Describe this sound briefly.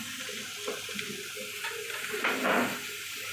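Steady hiss of a cast-iron sizzler plate heating over an open gas burner, broken by a dozen or so sharp metal clinks and knocks as a knife blade is worked against the plate, with a few louder swells of hissing.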